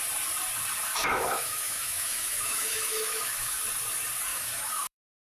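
Food sizzling in a frying pan over a gas flame: a steady crackling hiss with one brief louder burst about a second in, cutting off suddenly near the end.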